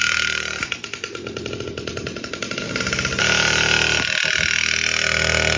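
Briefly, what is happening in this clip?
Small two-stroke engine of a mini pocket superbike running through its loud exhaust, the throttle opened in short bursts.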